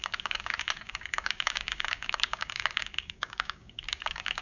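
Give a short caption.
Fast typing on a Keychron Q8 Alice-layout mechanical keyboard with Gateron G Pro Red linear switches, a steel plate and stock PBT OSA keycaps.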